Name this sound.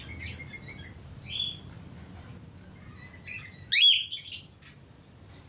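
cockatiel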